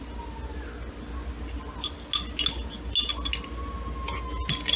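Wooden lace bobbins clicking against one another as they are handled and crossed: a scattering of light, sharp clicks, the loudest a little past the middle.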